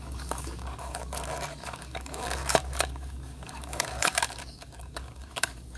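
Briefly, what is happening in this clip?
Cardboard box and plastic packaging being handled and opened: irregular crinkling and rustling with scattered small taps and clicks, over a low steady rumble.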